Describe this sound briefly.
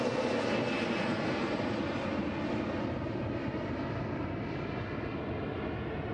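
Turbofan engines of a Flybe Embraer E-Jet airliner at take-off power as it climbs away, a steady jet roar with a faint whine that slowly fades and loses its high end as the plane recedes.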